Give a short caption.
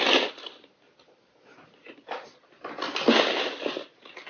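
Hollow plastic ball-pit balls clattering and rustling against each other as kittens move through them, in irregular bursts with short quiet gaps.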